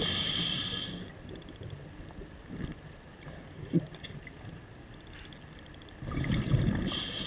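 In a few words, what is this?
scuba regulator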